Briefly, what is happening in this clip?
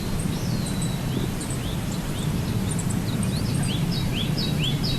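Wild birds singing: series of quick, repeated downward chirps.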